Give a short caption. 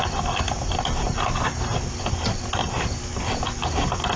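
Small, irregular metal clicks and taps of a C-clamp being handled and its screw turned by hand, clamping canvas to the pop-up camper's aluminium track.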